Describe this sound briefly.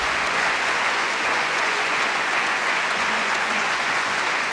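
Concert hall audience applauding: after a brief hush.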